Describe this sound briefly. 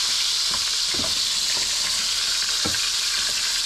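Red snapper frying in oil in a pan: a steady hissing sizzle, with a few light knocks.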